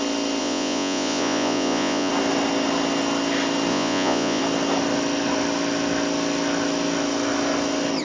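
Pressure washer running steadily, its motor humming under the hiss of the water jet. Just before the end it winds down with a falling pitch and stops.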